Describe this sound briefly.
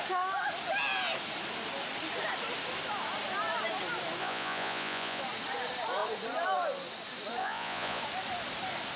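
Waterfall cascading over limestone steps into a pool: a steady, loud rushing of water that holds even throughout.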